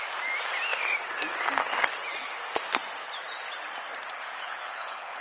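Outdoor ambience: a steady soft hiss, with a bird twittering during the first two seconds and a few faint clicks.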